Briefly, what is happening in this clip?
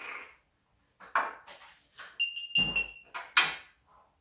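A caged grey parrot making a string of short calls and mimicked noises.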